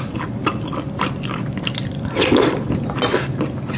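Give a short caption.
Close-up eating sounds of rice cake soup: chewing and slurping.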